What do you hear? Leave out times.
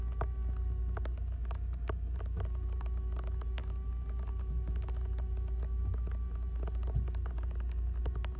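Electric fishing reel winding in a hooked fish.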